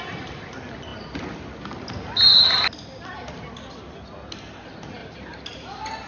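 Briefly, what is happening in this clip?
Sounds of a volleyball rally in a school gymnasium: the ball being struck and players' and spectators' voices.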